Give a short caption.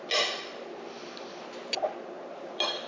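Metal cutlery clinking and scraping against a plate in a few sharp, irregular strikes that ring briefly.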